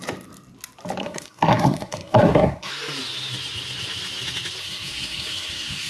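Sandpaper discs being handled: rustling with a few loud knocks and scrapes, the loudest about one and a half and two seconds in. Then, about two and a half seconds in, an angle grinder fitted with a hook-and-loop sanding pad and disc starts running steadily, sanding a wooden board.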